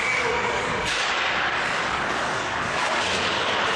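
Ice-hockey play in a rink: two sharp cracks of puck or stick on the boards, about a second in and near three seconds, each ringing on in the arena's long echo. A short steady high tone sounds at the very start.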